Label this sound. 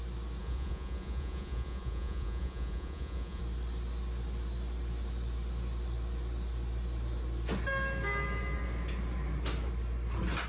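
train door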